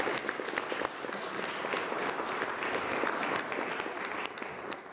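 Audience applauding in a hall, a dense patter of clapping that eases off near the end.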